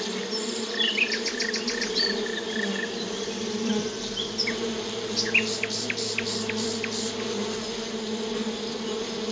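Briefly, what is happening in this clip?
Honeybees buzzing steadily in a dense mass, with small birds chirping over them.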